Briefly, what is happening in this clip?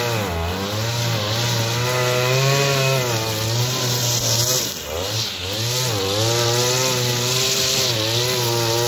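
Oleo-Mac BC 530 T two-stroke petrol brushcutter running at high revs while cutting tall dry grass, the engine note wavering up and down as the cutting head bites into the grass.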